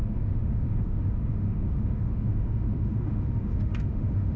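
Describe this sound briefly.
Steady cabin noise inside an Airbus A350-900 on approach, heard from a window seat over the wing: a low rumble of airflow and the Rolls-Royce Trent XWB engines, with a thin steady whine.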